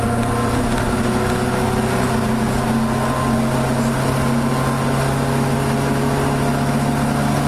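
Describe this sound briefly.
Volvo 245's engine and 3-inch exhaust heard from inside the cabin while driving.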